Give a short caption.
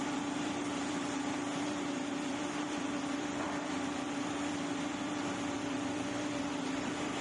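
Drilling rig machinery running: a loud, steady mechanical drone with a strong constant hum.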